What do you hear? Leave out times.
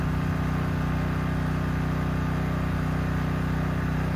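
Gasoline pressure washer's small single-cylinder engine running steadily.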